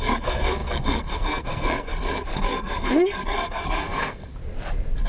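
Stone on stone: an Andean grinding stone, the upper stone rocked back and forth over a flat slab, grinding cañihua grain in steady repeated rubbing, rasping strokes.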